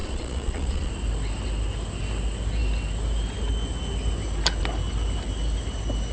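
Steady high-pitched insect drone from the riverside vegetation, two thin unbroken tones over a low rumble, with one sharp click about four and a half seconds in.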